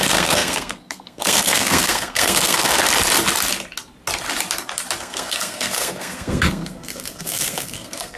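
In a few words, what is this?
paper wrapper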